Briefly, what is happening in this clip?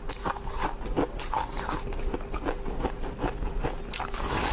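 Biting and chewing a chunk of refrozen powdery ice: a dense, continuous run of crisp crunches and crackles.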